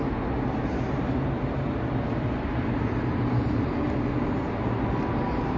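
Steady low rumble with a faint hum in a concrete parking garage, unchanging throughout.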